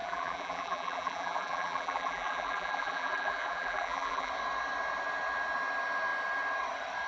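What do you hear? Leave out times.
Electric heat gun running, a steady rush of blown air with a motor whine.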